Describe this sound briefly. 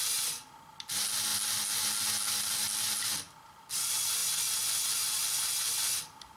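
LEGO tank chassis running on a stand: its electric motors drive the Technic gear train and plastic track links, giving a high mechanical whir with gear and track rattle.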